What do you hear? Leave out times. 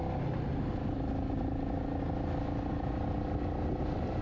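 Royal Enfield Meteor 350's single-cylinder engine and exhaust running under way at cruising speed, heard from the saddle with a steady rush of wind and road noise.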